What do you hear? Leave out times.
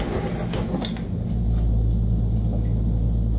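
A hand-cranked drill boring into wood: a rasping whir with quick clicks from the gears and bit.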